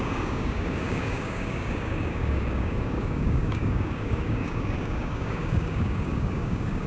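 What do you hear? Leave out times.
Road traffic noise: cars passing on the street, a steady low rumble.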